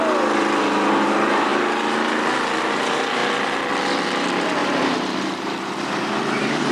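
Engines of several sedan race cars running on a dirt speedway track, a continuous drone whose pitch rises and falls as the cars go through a bend.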